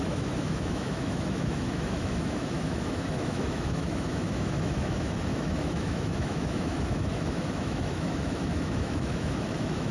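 Steady rush of a fast-flowing river, an even roar of water without breaks.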